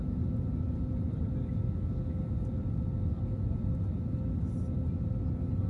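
Steady cabin noise inside a British Airways Airbus A320neo: a loud, even rumble of engines and airflow with two faint steady whining tones above it.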